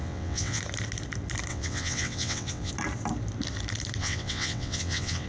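Shopkins blind-bag packaging crinkling and crackling under the fingers in a dense run of small irregular crackles, as the toy inside is felt through the bag.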